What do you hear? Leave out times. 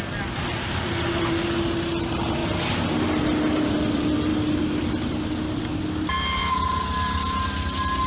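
Propane-fuelled Hyster forklift's engine running while it carries a heavy CNC machine.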